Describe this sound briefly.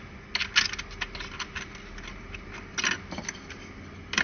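Hard plastic twisty-puzzle pieces of a Crazy Octahedron Plus clicking and clattering as they are handled and fitted together during assembly. The clicks come singly and in uneven clusters.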